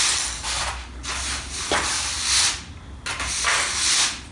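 Push broom sweeping a concrete garage floor: repeated bristle swishes, about one stroke a second.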